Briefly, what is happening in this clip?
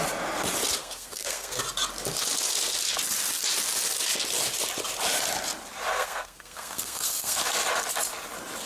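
Plastic packaging crinkling and rustling as a thermoactive shirt is unwrapped and handled.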